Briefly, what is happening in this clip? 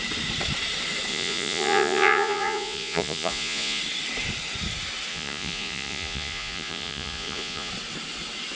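Mountain bike riding fast down a dirt singletrack: tyre and trail rumble with wind on the microphone, and a steady high whir running through most of the ride.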